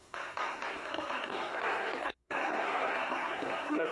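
Audience applauding: the clapping starts suddenly just after the start and carries on steadily, with a moment of complete silence a little past halfway where the recording drops out.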